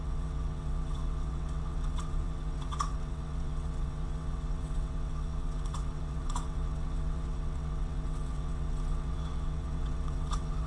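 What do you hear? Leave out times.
Steady electrical mains hum, fairly loud.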